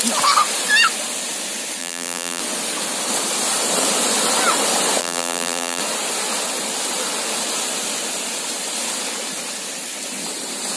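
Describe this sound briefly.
Small waves breaking and washing over a shallow sandy shore: a steady rushing of surf that swells and eases.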